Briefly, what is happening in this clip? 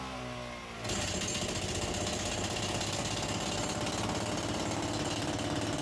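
Electric rotary hammer chiselling through a concrete block wall to open a hole for a duct.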